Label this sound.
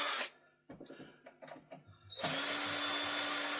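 power screwdriver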